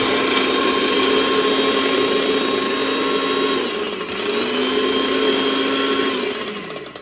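Electric mixer grinder running with its small steel jar grinding fresh henna leaves: a steady motor whine that eases off briefly about three and a half seconds in, picks up again, then winds down with falling pitch near the end.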